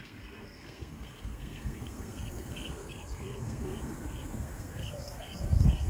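Wind buffeting the microphone as a low, gusty rumble, with a stronger gust near the end. Above it a short, high chirp repeats evenly, about two or three times a second.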